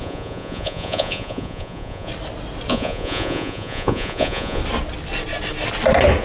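Lawnmower PTO clutch being fitted onto its shaft and turned by hand to line up with its bracket: faint metal rubbing and small clicks, a sharp knock about three seconds in, and a louder scrape and clunk near the end.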